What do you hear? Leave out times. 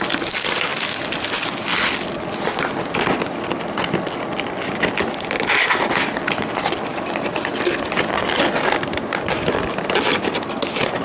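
Plastic shrink-wrap on a cardboard retail box crinkling, crackling and tearing as it is handled, cut and peeled off by hand, in a dense run of irregular crackles.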